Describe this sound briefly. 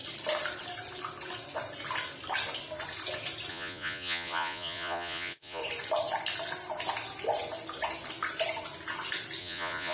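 Running water splashing and trickling steadily, a dense patter of small splashes.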